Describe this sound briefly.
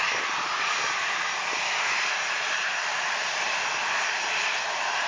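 Boeing 737 airliner's jet engines running at taxi power as it rolls past, a steady loud rushing whine.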